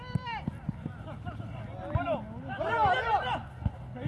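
Short shouted calls from people during a five-a-side style football game, loudest about three seconds in. A few sharp knocks are mixed in, the kind a ball being kicked makes.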